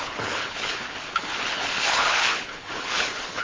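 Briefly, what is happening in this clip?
Rustling and swishing of a down sleeping bag's nylon shell as it is gathered and moved, in irregular swells.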